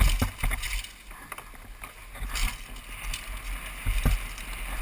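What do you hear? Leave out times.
Downhill mountain bike descending, heard from a helmet camera: the bike rattles and thuds over rough singletrack.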